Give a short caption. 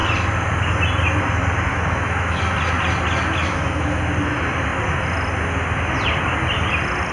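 Birds chirping over a steady outdoor background noise.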